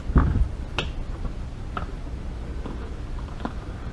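A rifle being handled in a padded gun cradle: a dull knock about half a second in, a sharper click about a second later, then a few light taps.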